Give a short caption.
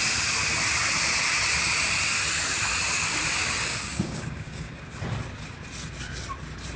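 Gravity-feed automotive spray gun spraying primer onto a car's quarter panel.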